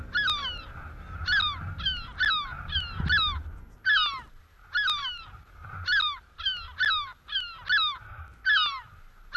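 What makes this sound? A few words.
bird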